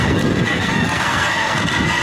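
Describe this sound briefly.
Motorcycle engine running at riding speed, with steady road noise from the tyres on a rough dirt road.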